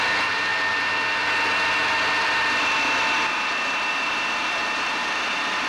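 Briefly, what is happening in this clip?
Metal lathe running under power feed, turning a steel bar: a steady gear whine with the hiss of the tool cutting steel. The level steps up and down a few times.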